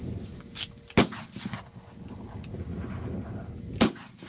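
Two rifle shots from the firing line, about three seconds apart, each sharp crack trailing off in a short echo: sighting rounds fired from prone classic service rifles.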